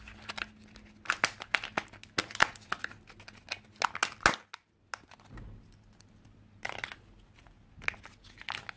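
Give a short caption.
Kinder Joy plastic egg shells being handled and opened: scattered sharp plastic clicks and taps, with stretches of crinkling and tearing as the foil seals on the egg halves are peeled back.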